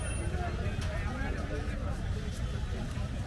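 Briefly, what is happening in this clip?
Busy street ambience: a steady low rumble of road traffic with people talking in the background.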